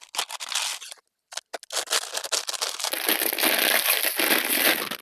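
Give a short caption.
Paper gift bag and a plastic bag of wrapped chocolate caramels rustling, crinkling and tearing as they are opened, in irregular bursts with short pauses. Later the foil-wrapped candies tumble and clink into a glass bowl.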